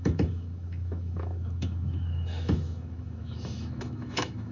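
Low, steady engine hum of vehicles, a car and a pickup truck, driving past on the road. Several short, sharp clicks and taps sound close to the microphone over it.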